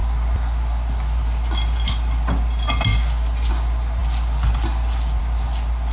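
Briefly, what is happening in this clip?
A spatula scraping grated pulp out of a stainless steel pot and knocking against the pot rim and a mesh strainer: a few sharp clinks and knocks.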